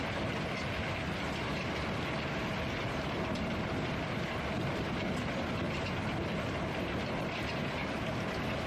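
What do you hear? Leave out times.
River cobblestones pouring out of a barge hold through a discharge opening, a dense, continuous clatter of stone on stone, with a faint steady hum underneath.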